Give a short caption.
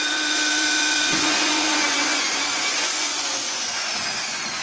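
Corded electric drill running steadily with a whine while its bit bores a hole through the wall of an inch-and-a-half PVC pipe.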